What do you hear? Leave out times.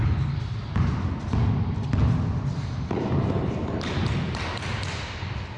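Basketball bouncing on a bare concrete floor in a large echoing hall.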